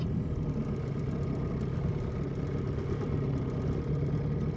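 Small boat's outboard motor idling, a steady low drone.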